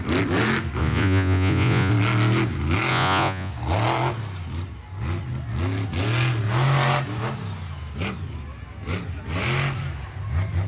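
Monster truck engine revving hard again and again, its pitch climbing and dropping with each blip of the throttle through a freestyle run, with a few short bursts of noise, the biggest about two and a half seconds in.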